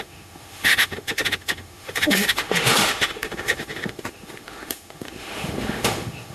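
Rustling and scratching of a handheld camera being moved close to the face, with short breathy laughter and a single sharp click about four and a half seconds in.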